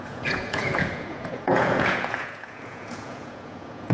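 Table tennis rally: sharp knocks of the ball and bats, with a few faint ticks at first, a hard strike with a short ringing tail a little under two seconds in, and the loudest strike just before the end.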